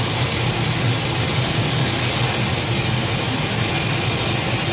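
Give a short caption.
Gas torch flames burning with a steady, even hiss and low rumble while heating glass being sculpted on a rod.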